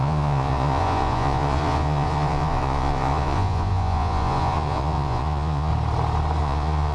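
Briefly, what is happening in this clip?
Triumph Bonneville parallel-twin engine running steadily at low revs while the motorcycle rolls slowly along, heard from on the bike. The engine note shifts slightly a few times with the throttle.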